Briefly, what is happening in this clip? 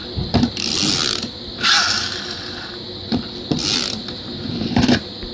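Pullback spring motors of die-cast toy ambulances whirring and ratcheting as the cars are pulled back and released, in several short bursts.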